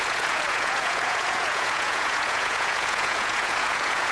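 A hall audience applauding, dense and steady throughout.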